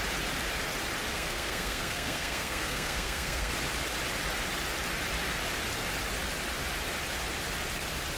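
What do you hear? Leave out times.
Steady rain ambience: an even, continuous hiss of rainfall with a low rumble underneath, swelling and easing slightly.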